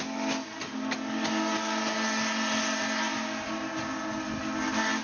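Steam locomotive whistle of Black River & Western No. 60 blowing one long, steady chord that cuts off near the end, with a few clicks of train wheels over rail joints in the first second or so.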